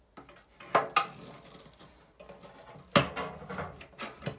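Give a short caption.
Sheet-metal exhaust fan housing clanking and rattling in several bursts of knocks and clatter as it is pulled and worked loose by hand.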